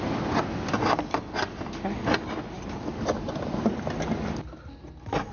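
Irregular clicks, knocks and scrapes of a plastic intake pipe being worked into place against the engine-bay plastics by hand.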